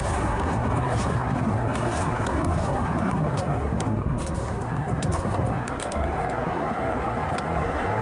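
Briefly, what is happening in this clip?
Steady road traffic rumbling, with footsteps and dry twigs and debris crackling underfoot in many small clicks.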